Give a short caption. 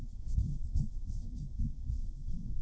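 Coloured pencil scratching on paper in quick, continuous back-and-forth shading strokes, picked up close to the microphone.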